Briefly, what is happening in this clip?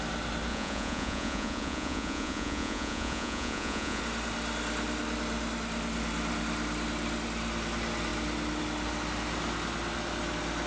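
Caterpillar 320 hydraulic excavator's diesel engine idling steadily.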